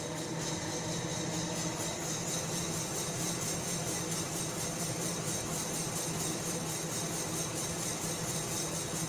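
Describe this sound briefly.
Fracino Roastilino hot-air coffee roaster running: a steady rush from its blower, with the beans rattling as they tumble in the roast chamber.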